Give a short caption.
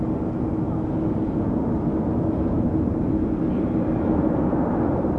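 Boeing 777-300 airliner on final approach, its twin turbofan engines at approach power.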